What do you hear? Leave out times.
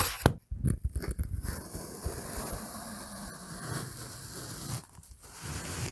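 Knife blade slicing and scraping through kinetic sand packed in small plastic bowls, close to the microphone: a grainy, crunchy scraping made of many small crackles.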